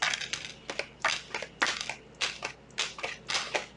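A deck of tarot cards being shuffled by hand: a run of short, sharp rasps and slaps, about three a second at uneven spacing.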